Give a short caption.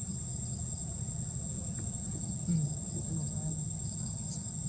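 Forest insects singing steadily: one continuous high-pitched tone with a rhythmic pulsing chirp beneath it, over a low steady rumble.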